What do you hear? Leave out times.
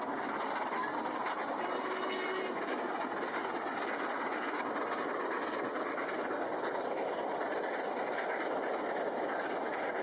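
Steam locomotive Scots Guardsman, an LMS Royal Scot class 4-6-0, working a train of coaches past at speed.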